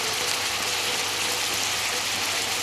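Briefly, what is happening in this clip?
Steady sizzling from a frying pan of meatballs, courgette and cherry tomatoes cooking on the hob, over a low hum.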